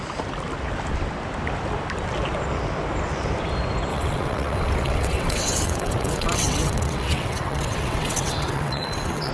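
Shallow creek current flowing and rippling steadily close to the microphone, with a few brief clicks around five and a half and six and a half seconds in.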